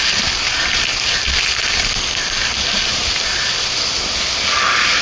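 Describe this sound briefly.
Mountain bike rolling along a wet dirt singletrack: a steady crackling hiss of tyres and bike.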